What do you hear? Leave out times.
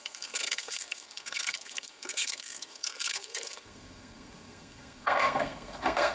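Quick, irregular light metallic clinks and rattles as a battery master isolation switch is screwed onto a plywood panel with a small cordless drill-driver.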